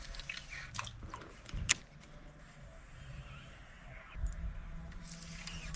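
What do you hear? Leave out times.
Water sloshing lightly against a plastic kayak hull over a low, steady rumble, with scattered sharp clicks and knocks from the fishing gear and boat.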